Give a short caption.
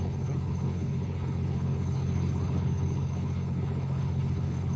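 Fishing boat's engine running steadily: a loud, even, low drone.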